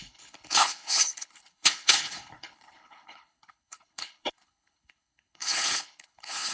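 Cordless drill run in two short bursts near the end while a gloved hand grips its keyless chuck, spinning the chuck loose to swap the drill bit. Before that, a few knocks and rustles of handling.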